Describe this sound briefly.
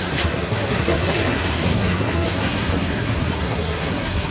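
Freight cars of a long mixed manifest train rolling past.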